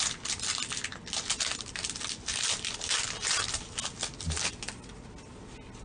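Foil trading-card pack being torn open by hand, its wrapper crinkling in a quick run of sharp crackles that are loudest around two and a half seconds in and stop about four and a half seconds in.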